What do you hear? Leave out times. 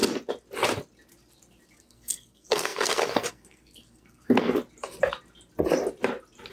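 Bundles of sleeved power-supply cables and a plastic bag of cables being handled and shifted about in the box: a run of rustling, crinkling bursts.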